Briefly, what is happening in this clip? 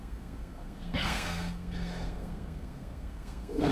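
A man's heavy breathing from the strain of tempo push-ups lowered slowly and pushed up explosively.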